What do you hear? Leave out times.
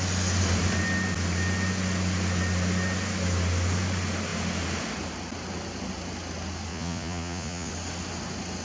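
Mountain stream rushing and splashing over rocks and a small weir, a steady wash of water noise.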